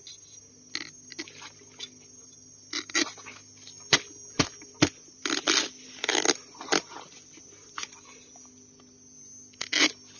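Wild bamboo shoots being cut and broken off: a series of irregular sharp cracks and snaps, some louder than others, with short gaps between them.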